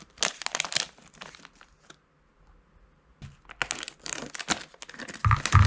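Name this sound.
plastic bag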